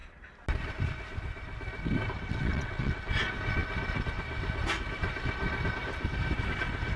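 Electric drive motor of a sailboat's retrofit electric propulsion kit switching on about half a second in and running with a steady high whine over a low rushing noise, driving the boat from rest.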